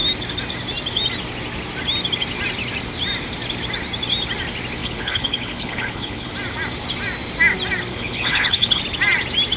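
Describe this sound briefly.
Bush ambience: many small birds chirping and calling in short, repeated notes over a steady high insect drone.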